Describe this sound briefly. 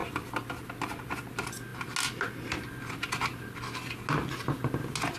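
Small screwdriver unscrewing the screws of a plastic robot-vacuum dust container, with light scraping and scattered sharp clicks of plastic and small screws.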